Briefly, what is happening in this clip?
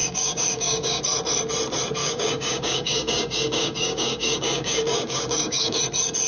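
Knife edge being sharpened on a Work Sharp Professional Precision Adjust: the 320-grit abrasive on its swing arm stroked quickly up and down along the blade clamped in its vise, a steady, rhythmic rasping scrape.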